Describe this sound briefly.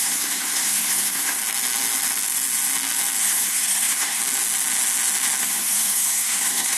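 MIG welding arc hissing and crackling as it tacks square steel tubing to a steel plate.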